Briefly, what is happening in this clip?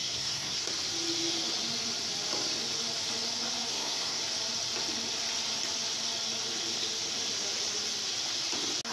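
Hot oil sizzling steadily as a panful of chicken-mince koftas deep-fries.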